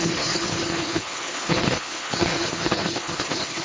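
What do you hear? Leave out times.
Handheld electric angle grinder running at full speed and grinding into a metal pipe, a steady motor whine under a loud high hiss of the disc on metal.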